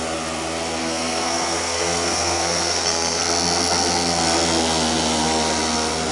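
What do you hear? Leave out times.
Homemade boat's 25cc string-trimmer engine buzzing at speed.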